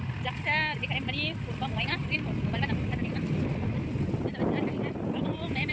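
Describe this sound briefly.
Motorcycle engine running with a steady low hum while riding along a road, with voices talking over it.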